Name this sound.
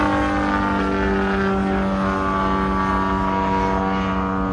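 model airplane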